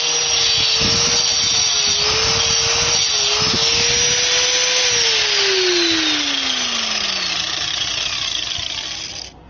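Black+Decker angle grinder cutting into the mortar joint of a concrete-block wall, its motor whining steadily over a gritty grinding hiss. About five seconds in the motor is released and the whine falls steadily in pitch as the disc winds down. The sound cuts off sharply near the end.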